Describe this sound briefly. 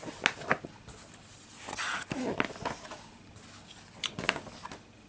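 Paper pages of a LEGO instruction booklet being turned.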